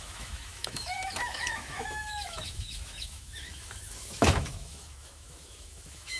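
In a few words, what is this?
rooster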